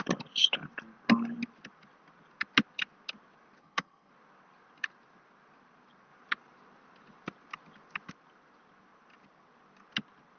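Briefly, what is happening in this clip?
Computer keyboard being typed on slowly.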